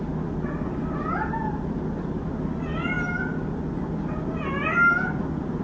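A house cat meowing repeatedly: a string of short rising-and-falling meows, the loudest about four and a half seconds in.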